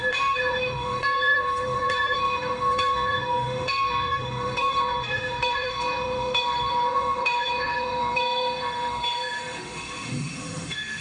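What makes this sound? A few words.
locomotive bell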